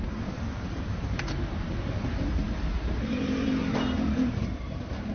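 A motor vehicle's engine running close by: a steady low rumble, with a pitched engine hum for about a second and a half past the middle. Two short sharp clicks stand out, one early and one about four seconds in.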